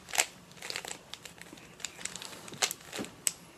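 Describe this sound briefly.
Plastic 3x3 Rubik's Cube being twisted by hand: irregular clicks and clacks of its layers turning.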